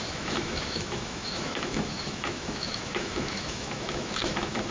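Hand tap being turned to cut threads in a drilled aluminum block, giving a few faint, scattered clicks and scrapes.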